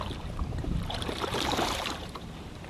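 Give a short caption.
Handling noises aboard a kayak: irregular knocks and clicks against the hull and rustling, over a steady low rumble of wind on the microphone.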